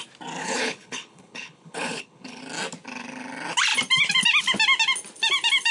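A puppy growling in play, in short rough bursts, then a quick run of short high squeaks for the last two seconds or so.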